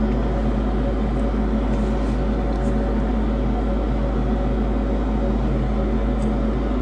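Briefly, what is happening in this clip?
Steady mechanical hum, like a workbench fan running.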